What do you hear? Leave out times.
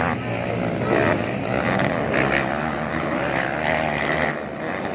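Several motocross bikes racing, their engines revving up and down and rising and falling in pitch.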